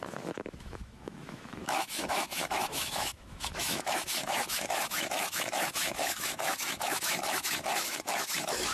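Hand saw cutting through frozen fish with steady back-and-forth strokes, about two a second, starting about two seconds in.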